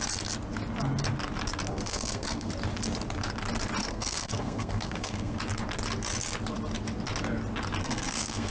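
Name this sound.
poker chips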